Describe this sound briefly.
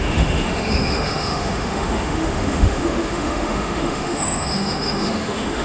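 Birds singing in the surrounding trees.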